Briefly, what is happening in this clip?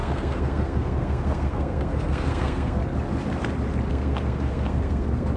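Passing container ship's engine droning low and steady, with a fast pulsing throb and a few steady hum tones.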